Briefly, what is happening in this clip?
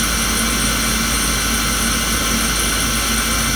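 Mazak QTN-350-IIMY CNC lathe with Y axis running a turning and grooving cut on a metal shaft. It gives a steady machine din with several fixed high whines and a low hum.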